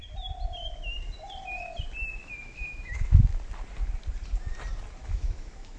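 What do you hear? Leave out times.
Birds calling: a quick run of short whistled notes, each stepping down in pitch.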